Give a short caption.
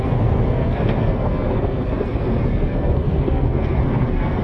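Car wash equipment running: a steady, loud rumble and wash of noise.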